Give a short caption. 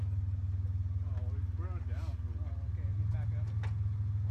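Pickup truck's engine running low and steady as the truck crawls over rock ledges.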